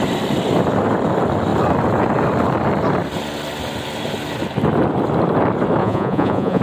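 Wind buffeting the microphone while riding a small motorbike, with the engine's steady hum coming through more clearly for a second or so about halfway through.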